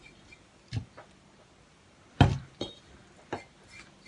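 A glass bottle being handled and turned over on the work surface gives about five light clinks and knocks. The loudest comes a little under two and a half seconds in.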